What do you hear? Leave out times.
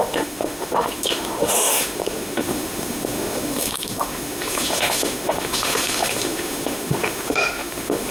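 Close-miked eating of creamy alfredo pasta.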